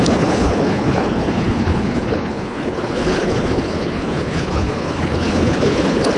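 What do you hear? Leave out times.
Ocean surf breaking and washing over the boulders of a rock jetty in a steady rush.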